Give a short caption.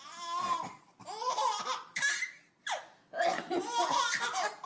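A baby laughing in repeated fits, with an adult's coughs breaking in between that set her off again.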